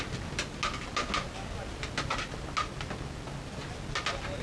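Irregular sharp clinks with a short ring, bunched several to a second at times, as scoops and boxes knock against a large steel tray while biryani is portioned out. Voices chatter underneath.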